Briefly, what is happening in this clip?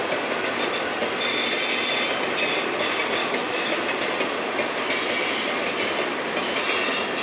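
Ore train of Lake Superior and Ishpeming hopper cars rolling past close by: a steady rumble of steel wheels on rail with irregular clanking and clatter.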